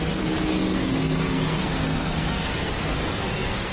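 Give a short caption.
Steady hiss of TV static that cuts in abruptly.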